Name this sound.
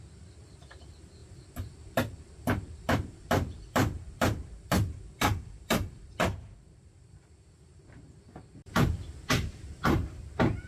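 tool strikes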